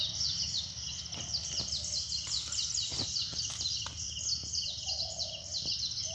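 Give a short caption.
Forest morning chorus: a dense, unbroken high-pitched chirping of birds and insects.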